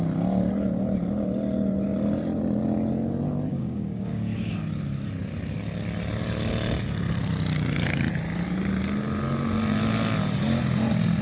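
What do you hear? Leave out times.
Several racing lawnmower engines running at high revs as the mowers lap.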